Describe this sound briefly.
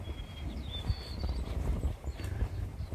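Bison cows and calves grazing and moving close by: low, uneven scuffing and rustling from the herd.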